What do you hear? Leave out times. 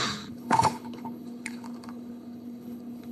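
Plastic shaker bottle and blender cup being handled and set down on a granite countertop.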